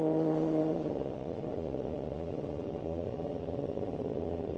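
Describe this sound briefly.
BMW S1000RR's inline-four engine and exhaust heard from the rider's seat. It runs at steady revs.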